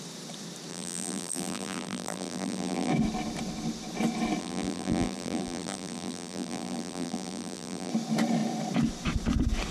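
A pug's metal collar tags jingling and clicking while the dog snuffles around and brushes against the camera. The clicks and bumps come more often and louder near the end.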